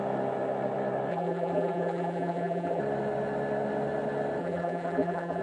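Marine engine running steadily: an even drone made of several fixed tones.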